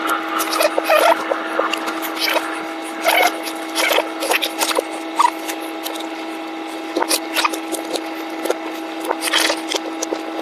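Small clicks, taps and scrapes of plastic and metal parts being handled as a Yaesu FT-991A transceiver's front panel is fitted back onto its chassis, with a few sharper clicks in the second half. A steady low hum runs underneath.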